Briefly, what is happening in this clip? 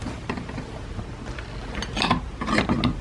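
Screwdriver work on a small metal mixer motor housing: irregular clicks and scrapes as the blade turns small screws out.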